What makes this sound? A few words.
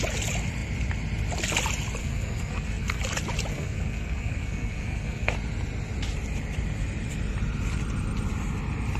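water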